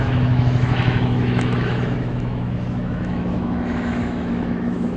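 A steady, low engine-like drone made of a few constant low tones. It holds level in pitch and loudness, with some noise over it.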